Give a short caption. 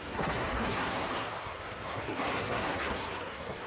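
Water splashing and sloshing as an African elephant rolls and thrashes in a muddy waterhole, with several bigger splashes along the way. Wind buffets the microphone.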